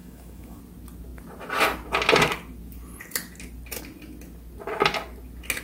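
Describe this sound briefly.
A cat eating crunchy pillow-shaped treats from the plastic tray of an automatic feeder: irregular crunches and light clicks.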